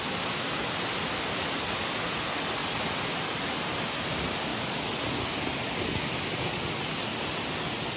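Crabtree Falls and the stream cascading over rocks below it: a steady rush of falling water.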